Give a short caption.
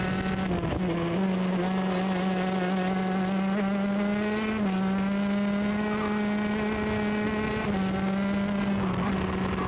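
Two-stroke engine of a Honda junior gearbox kart running hard on track, heard onboard. Its note rises and falls as the driver accelerates, lifts and shifts, with sudden steps in pitch several times over the lap.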